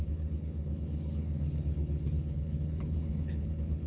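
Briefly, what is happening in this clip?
A steady low mechanical rumble from a running engine, even and unbroken, with a fine pulsing texture.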